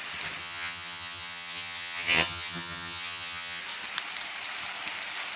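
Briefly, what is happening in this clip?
Steady rain falling on an umbrella.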